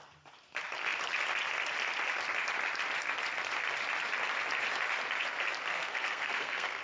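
Audience applauding, many hands clapping at once; it starts abruptly about half a second in and then holds steady.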